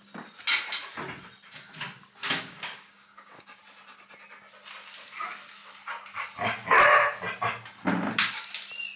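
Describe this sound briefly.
Two dogs, a black Labrador puppy and a small black-and-white dog, barking and yelping while they play.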